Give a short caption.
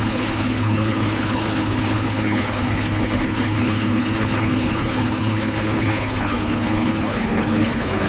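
Snowmobile engine running under throttle.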